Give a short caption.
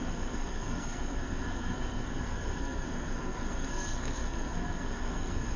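Steady hum and whir of two room air conditioners running.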